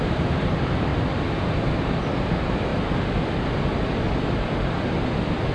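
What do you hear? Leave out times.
Steady rushing outdoor noise of river water and wind.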